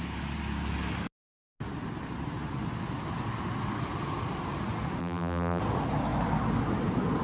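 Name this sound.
background rumble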